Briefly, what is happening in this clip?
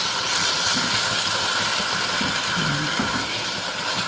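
Marinated Korean barbecue meat sizzling in a frying pan, turned with a wooden spatula: a steady hiss.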